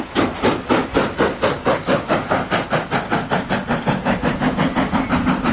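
Saddle-tank steam locomotive pulling away, its exhaust beats quickening steadily from about three to six a second, with a hiss of escaping steam.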